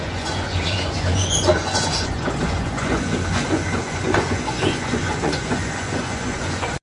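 Thick mutton curry simmering in a nonstick pan, softly bubbling and popping, with a spatula stirring through the gravy and scraping lightly in the pan. The sound cuts off suddenly near the end.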